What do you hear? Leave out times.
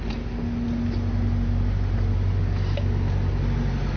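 Diesel bus engines running, a steady low drone.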